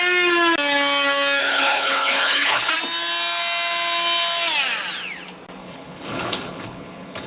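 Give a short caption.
Handheld electric rotary multitool running at high speed against a steel bracket, a high whine whose pitch dips and steps as it is loaded.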